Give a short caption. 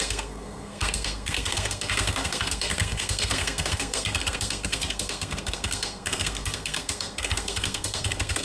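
Typing on an Alice-layout custom mechanical keyboard in a POM case with ZealPC Zilent V2 67 g silent tactile switches, keystrokes in quick continuous runs.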